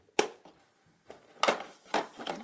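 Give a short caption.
Hands handling a toy's cardboard box and plastic packaging.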